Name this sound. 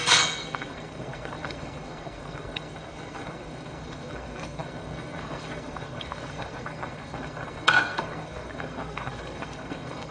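boiling pot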